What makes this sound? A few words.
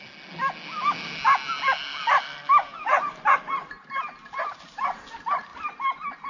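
hound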